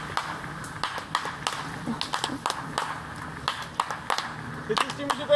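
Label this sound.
hand claps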